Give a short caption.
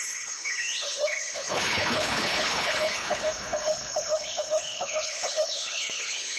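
Several birds calling faintly: rows of short high chirps and runs of fast, lower pulsed notes, repeating.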